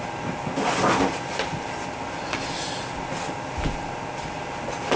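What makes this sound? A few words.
dog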